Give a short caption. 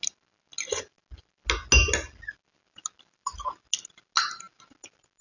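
A metal spoon clinking against a glass bowl as kheer is scooped and eaten: about nine sharp, ringing clinks at uneven intervals.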